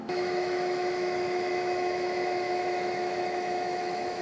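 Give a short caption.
AXYZ 6010 CNC router running under power, its spindle and vacuum hold-down equipment giving a steady whine over a hiss.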